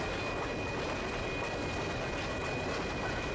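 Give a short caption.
Empty coal train cars rolling steadily past at close range, a constant loud rumble and clatter of steel wheels on rail, with a thin steady high-pitched whine over it.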